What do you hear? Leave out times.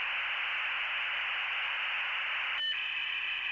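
Dial-up modem handshake.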